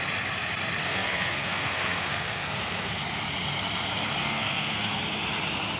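Light propeller aircraft's piston engine running steadily on the ground, an even drone that holds its pitch.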